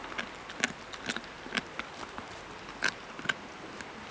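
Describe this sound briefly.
A dog chewing a raw kokanee salmon.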